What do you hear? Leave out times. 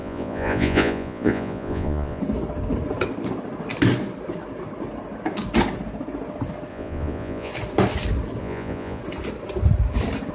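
Cardboard shipping box being handled and opened by hand: scattered scrapes, taps and rustles of the flaps, with sharper knocks now and then.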